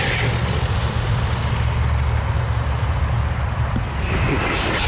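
Electric RC cars' motors whining as they speed away, the whine fading within the first half second. Then mostly low wind rumble on the microphone, with a rising motor whine returning near the end.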